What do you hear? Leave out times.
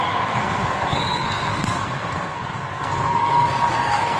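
Busy volleyball-hall din during a rally: volleyballs being struck and bouncing on the courts with a few sharp smacks, over a steady wash of players' and spectators' voices in a large hall.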